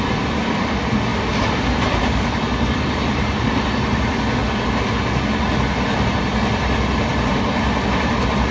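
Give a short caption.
Two passenger trains running side by side on parallel tracks: a steady, loud rumble of wheels on rails and rolling coaches, with no let-up.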